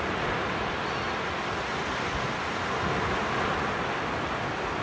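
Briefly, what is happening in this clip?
Sea surf breaking and washing up a sandy beach.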